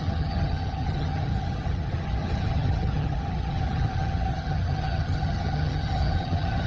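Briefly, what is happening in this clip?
JR West 223 series 2000-subseries electric train running at speed, heard from behind the driver's cab.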